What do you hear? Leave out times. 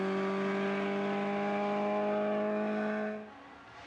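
Hillclimb race car engines at full throttle, one car after another.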